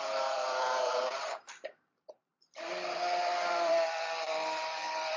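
Electric hand (immersion) blender running in a jug of cauliflower in two pushes, a steady motor whine with a quiet gap of about a second between the runs, pureeing the cauliflower to a smooth paste.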